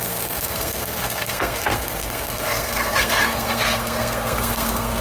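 Dosa batter sizzling in oil on a hot griddle, a steady hiss with fine crackles, and two sharp clicks about one and a half seconds in.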